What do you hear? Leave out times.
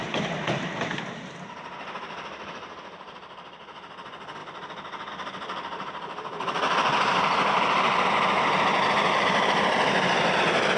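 Vintage train hauled by an LBSCR Terrier 0-6-0T tank engine passing close.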